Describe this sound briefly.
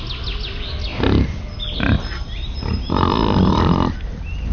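Wild boars grunting and squealing, with several high, wavering squeals among shorter, lower grunts.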